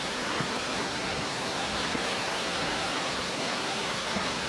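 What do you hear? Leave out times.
Steady rushing roar of a waterfall.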